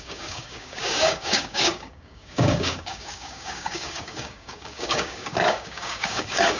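Cardboard packaging being handled and pulled apart: rubbing and rustling, with a sharp knock about two and a half seconds in and smaller knocks near the end.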